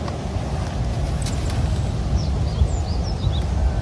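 Outdoor background: a steady low rumble, with a few faint, short high bird chirps about two and a half to three and a half seconds in.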